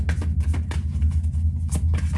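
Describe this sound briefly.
A tarot deck being shuffled by hand.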